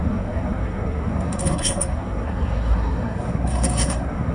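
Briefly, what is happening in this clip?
Steady low background hum.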